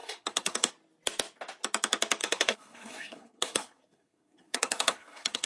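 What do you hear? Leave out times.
Repeated short runs of rapid, sharp mechanical clicks, many strikes in quick succession, with brief pauses between runs: a workshop tool working in quick bursts.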